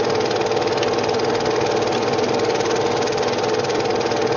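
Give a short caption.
Home-movie cine film projector running steadily: a constant mechanical whirr with no change in pitch or level.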